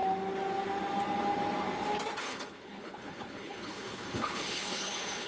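Tosaden 600-series streetcar running on street track: the traction-motor whine rises slowly in pitch as the tram picks up speed, then cuts off a little under two and a half seconds in as it coasts. After that comes a hissing rush of running noise with a brief thin high squeal about four and a half seconds in.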